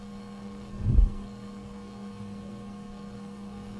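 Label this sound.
hum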